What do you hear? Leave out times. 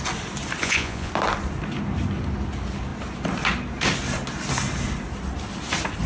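Paper being handled on a tabletop: sheets and coloring books slid, lifted and turned, in a series of short rustles with a few sharp taps.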